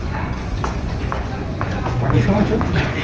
Kleiweg, Rotterdam, Netherlands - Sint Franciscus
Recorded inside Sint Franciscus Hospital using Soundman binaural microphones
Zuid-Holland, Nederland, 9 August 2022, 15:00